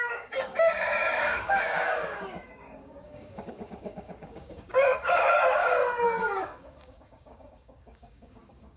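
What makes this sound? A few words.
rooster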